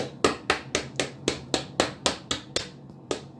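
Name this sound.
fork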